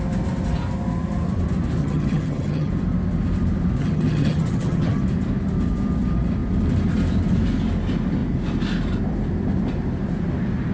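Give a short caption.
Tatra T4D tram running on its rails, heard from inside the car: a steady low rumble.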